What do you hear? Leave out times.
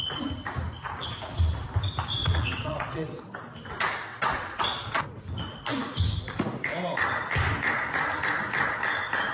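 Table tennis rallies: the plastic ball clicking off bats and table in quick runs of short pings, with pauses between points. A few louder thumps stand out.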